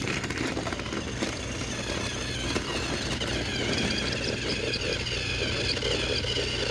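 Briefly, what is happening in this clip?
Battery-operated Thomas the Tank Engine toy train's small electric motor and gearbox running as it drives along plastic track: a steady high whine that wavers slightly in pitch, over a running rattle.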